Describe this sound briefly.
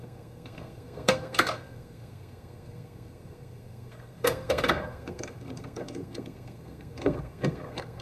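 Mostly near silence.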